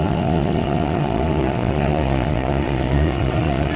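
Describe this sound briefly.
Dubai Metro train running, heard from inside the carriage: a steady rumble and hum that grows a little louder.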